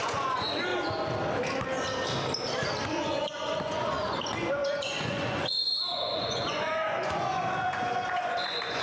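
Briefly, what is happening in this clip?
Live basketball game sound in a large gym: a ball bouncing on the hardwood floor among sharp knocks and brief high squeaks, under steady chatter of players and spectators echoing in the hall.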